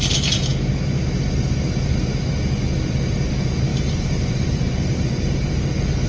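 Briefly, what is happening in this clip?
1996 bucket truck's engine running steadily while it works the log boom.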